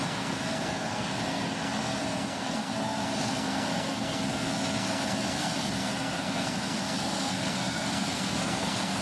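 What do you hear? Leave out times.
Claas Lexion 760 combine harvester working under load as it cuts wheat: a loud, steady engine and threshing-machinery drone that grows closer as the machine passes.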